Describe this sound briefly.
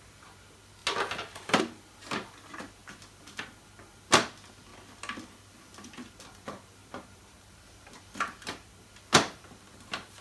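Hands handling and closing up a vacuum cleaner, its dust bag tucked in: scattered clicks and knocks with short scrapes and rustles.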